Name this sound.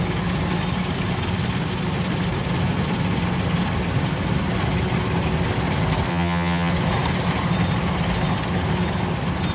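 combine harvester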